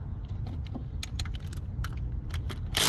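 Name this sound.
cordless drill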